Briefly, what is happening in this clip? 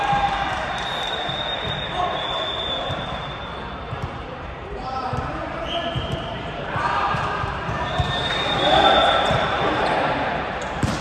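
A volleyball bouncing on the hard court floor now and then, among the voices of players calling and talking in a large, echoing sports hall.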